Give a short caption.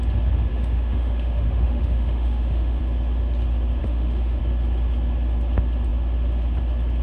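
Steady low background hum with a few scattered faint clicks.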